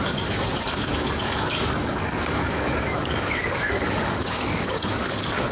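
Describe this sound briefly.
Steady wash of water around a small boat moving across a lake, with a few light knocks and birds calling.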